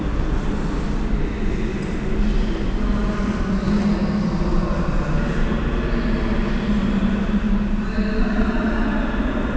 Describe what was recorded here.
Bad weather, alone in the city this evening. I took a walk into the numerous underground parkings of the Louvain-La-Neuve city. The -3 floor is completely desert, no cars but a lot of hideous vandalism. Its a good time to describe a very creepy atmosphere.